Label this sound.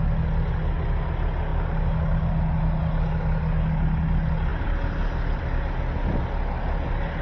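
truck engine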